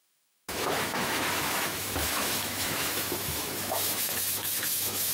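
Clothing rustling as a hand rubs and pats someone's back in a hug, over a low steady hum. It starts suddenly about half a second in.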